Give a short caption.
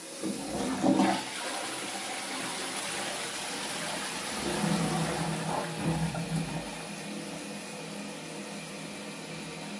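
High-level toilet cistern flushed down its pipe into the bowl: two sharp clicks of the flush mechanism.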